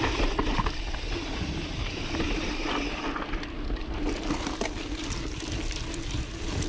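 Steady rolling noise from an Intense Sniper mountain bike's knobbly tyres on a dry, dusty, loose dirt trail. Wind on the microphone and small scattered rattles from the bike ride along with it.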